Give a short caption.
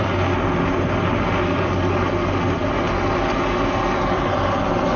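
Mastrad refillable butane kitchen blowtorch burning with a steady hiss, its flame browning the sugar top of a crème brûlée.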